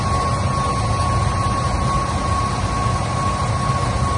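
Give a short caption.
Iveco Magelys coach's rear-mounted diesel engine idling, heard up close at the open engine bay.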